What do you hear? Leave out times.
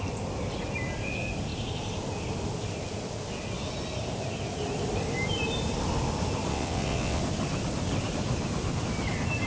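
Nature ambience with scattered bird chirps over a steady low rumble and a slowly rising and falling tone.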